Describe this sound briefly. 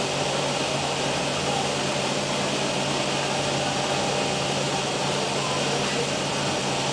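Biesse Rover 322 CNC router running with a steady, even high hiss and faint steady hum tones beneath it, without change or pause.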